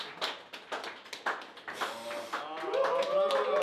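A group clapping in a steady rhythm, joined about three seconds in by several voices singing together.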